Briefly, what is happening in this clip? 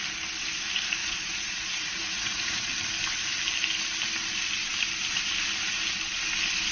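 Tilapia pieces, heads and steaks, frying in hot oil in a kadai. The oil gives a steady sizzle with small crackles and spatters.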